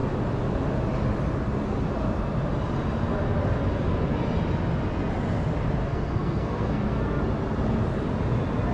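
Steady, even background hum of a large indoor shopping mall, with no distinct events.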